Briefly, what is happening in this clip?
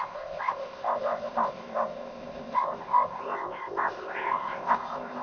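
Sled dogs howling and barking.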